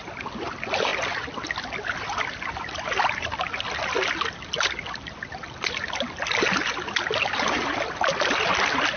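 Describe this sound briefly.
Small choppy waves lapping and slapping against a kayak hull, an irregular patter of little splashes.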